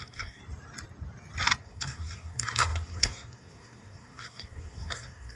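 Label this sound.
footsteps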